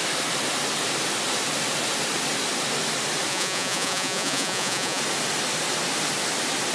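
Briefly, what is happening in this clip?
Rushing water of a waterfall and the rocky stream below it: a steady, even hiss with no change in level.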